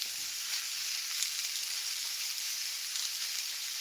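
Turkey sausage, mushrooms and vegetables frying in a pan with a steady sizzle as the sausage is crumbled in.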